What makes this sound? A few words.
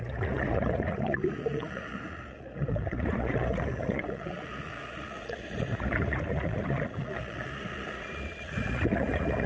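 underwater noise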